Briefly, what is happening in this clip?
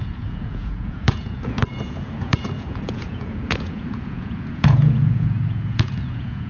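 A Nike Jordan Hyper Grip 4P basketball bouncing: about nine sharp single impacts at irregular intervals, over a steady low rumble.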